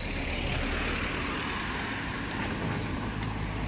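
Road vehicle noise: engine rumble and tyre and road noise, rising slightly in the first second and then holding steady.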